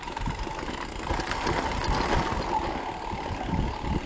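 ToSeven DM01 mid-drive e-bike motor whining steadily while the bike rolls over a rough stony trail, with tyre rumble and irregular knocks and rattles from the bumps.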